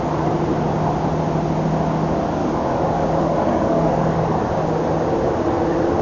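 Distant engine drone: a low steady hum that comes and goes in the second half, over breezy outdoor noise.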